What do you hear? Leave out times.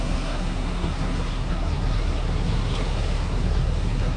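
Tour boat's engine running steadily under way, a low drone, with a constant rush of water and wind noise over it.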